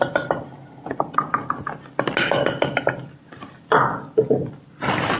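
Metal measuring cup tapped against the rim of a glass mixing bowl to knock the last of the flour out: three runs of quick, light taps, then a few soft rustles.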